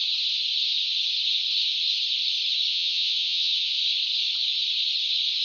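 Massed peeping of thousands of young chicks, high-pitched and steady, merging into one continuous din.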